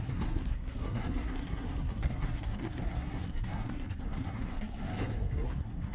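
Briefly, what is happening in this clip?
Wind rumbling on the microphone while cycling, a steady low buffeting.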